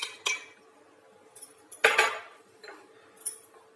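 Ice cubes dropped into a tall drinking glass, knocking and clinking against the glass a few times, the loudest knock about two seconds in.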